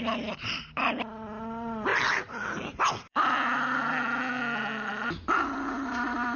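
Chihuahua growling and snarling continuously, with several abrupt breaks where one short clip cuts to the next.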